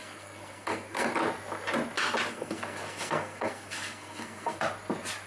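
Clicks and knocks of a laptop power adapter's cord and plug being handled and pushed into a power strip socket, a string of sharp, irregular handling sounds, over a steady low hum.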